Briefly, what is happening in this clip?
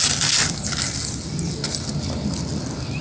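Intermittent rustling and crinkling of zucchini leaves close by.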